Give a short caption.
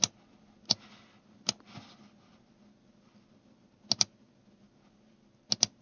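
Computer mouse clicks, about eight of them, many in quick pairs.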